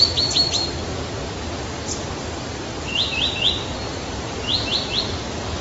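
A songbird calling in three short runs of quick down-slurred notes, four notes in the first run and three in each of the others, over a faint steady low background noise.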